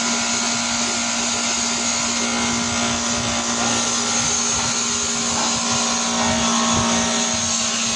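Bench grinder running with a steady hum while a tool bit is ground on its abrasive wheel, steel hissing against the stone.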